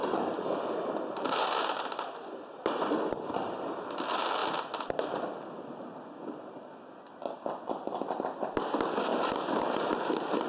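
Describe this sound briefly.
Aerial fireworks bursting.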